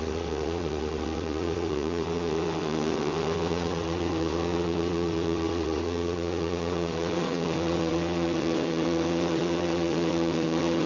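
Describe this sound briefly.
A light aircraft's piston engine and propeller, heard from inside the cabin through the takeoff and climb, running steadily and growing louder.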